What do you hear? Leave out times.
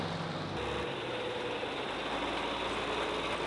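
Green John Deere farm tractor's engine running steadily as the tractor drives along.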